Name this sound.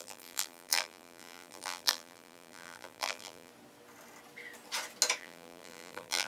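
combination square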